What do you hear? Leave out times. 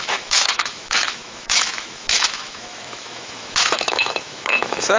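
Claw hammer repeatedly smashing the sheet-metal chassis of a car stereo head unit on concrete paving.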